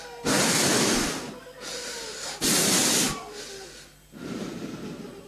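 Forceful breaths blown close into a handheld microphone: three rushing exhalations about two seconds apart, the third softer.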